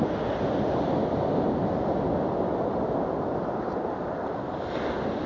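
Sea waves breaking and washing up the beach: a steady, loud rush of surf.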